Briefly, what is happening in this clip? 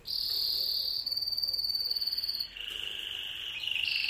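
Canaries singing: long rolling trills and fast runs of repeated chirps.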